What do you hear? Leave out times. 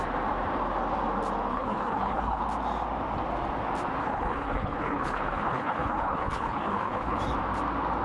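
Steady, loud rushing noise, with faint sharp ticks now and then.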